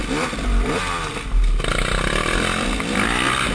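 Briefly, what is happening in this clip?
KTM dirt bike engine revving up and falling back again and again as the throttle is worked, with rattles and clatter from the bike over rough ground and wind buffeting the helmet microphone.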